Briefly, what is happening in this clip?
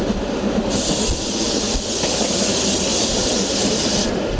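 Ferrovie della Calabria narrow-gauge diesel railcar running along the track with a steady rumble and occasional clacks over the rail joints.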